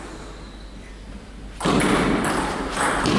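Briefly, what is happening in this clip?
Table tennis rally: the ball clicking off bats and table.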